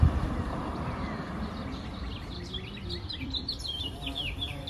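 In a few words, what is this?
bird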